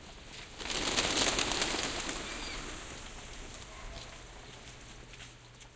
121003 Pigeon flock fly away, wing flaps, Toronto
Flock of pigeons flies away, wind flaps, urban. Sony M10. 2012.